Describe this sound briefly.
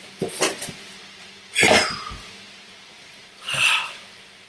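Handling noise from a shrink-wrapped cardboard trading-card hobby box being pulled from the case and set down on the table: a few short knocks and rustles.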